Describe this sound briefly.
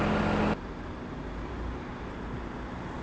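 Heavy truck engines running with a steady hum.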